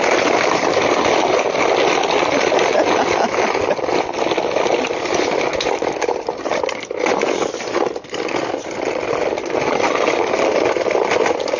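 Plastic toy truck's hard wheels rolling and rattling over rough concrete as it is pushed along, a continuous gritty rumble with small clicks, easing off briefly around the middle.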